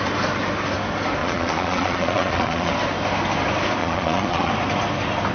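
Industrial meat mincer running steadily, its motor and feed screw forcing meat through the cutting plate; an even, continuous machine noise.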